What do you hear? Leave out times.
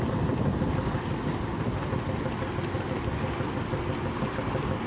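The engines of the Lake Victoria wagon ferry MV Uhuru run with a faint steady hum as she manoeuvres alongside, her propellers churning the water.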